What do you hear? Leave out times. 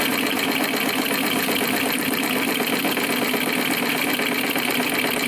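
Weeden No. 14 toy steam engine running, fired by two burners, its cylinder chuffing in a fast, even rhythm with a hiss of steam.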